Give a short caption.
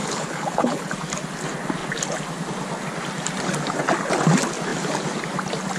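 Paddle strokes dipping and splashing in the water as a small inflatable boat is paddled.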